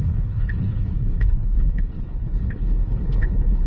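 Low tyre and road rumble inside a Tesla Model S Plaid's cabin as the electric car pulls away and speeds up on a wet road, with a soft regular tick about every 0.7 seconds.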